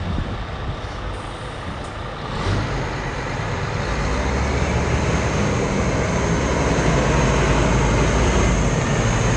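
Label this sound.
truck engine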